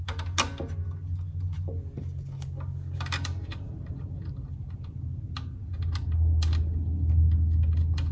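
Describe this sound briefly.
Irregular small clicks and taps of brass banjo hardware being handled: a bracket hook is threaded through the wire armrest and a nut is started by hand at a bracket shoe. A low steady hum runs underneath.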